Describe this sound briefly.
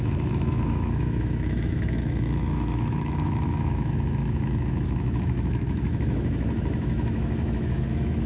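Vehicle engine running loud and steady, revving up several times.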